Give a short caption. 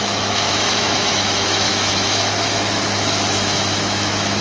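A John Deere 7800 tractor's diesel engine working hard, pulling a cultivator through the soil. The engine note stays steady.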